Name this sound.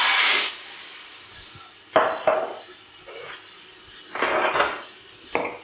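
coffee beans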